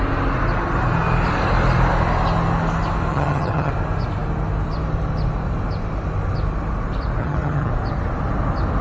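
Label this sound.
traffic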